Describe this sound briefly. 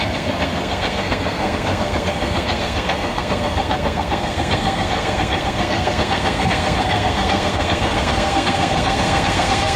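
A steam-hauled train approaching, its running noise growing steadily louder.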